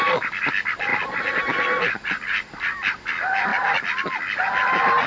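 Domestic geese honking in a string of drawn-out, steady-pitched calls, with ducks quacking among them.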